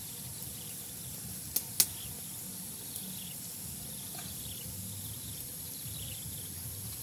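A heavy cleaver cutting into a raw pig's liver on a wooden stump chopping block, with a sharp knock of the blade on the wood about two seconds in, over a low steady rumble.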